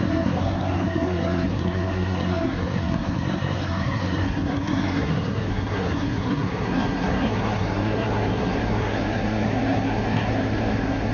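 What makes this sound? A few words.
4x4 engine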